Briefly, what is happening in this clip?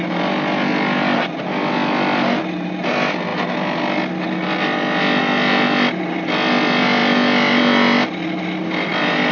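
An electric bench grinder motor hums steadily while the cleaver's wooden handle and steel blade are pressed against its spinning buffing wheel, adding a hissing rub. The rub comes and goes in several short stretches.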